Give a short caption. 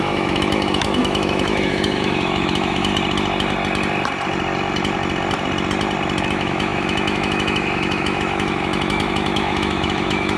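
Two-stroke chainsaw engine running steadily at an even speed, without revving.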